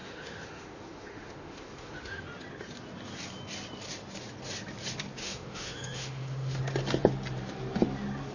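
Leaves and stems of garden plants rustling as they are handled, in a string of short, scratchy swishes that get busier in the middle, with a couple of sharp clicks near the end.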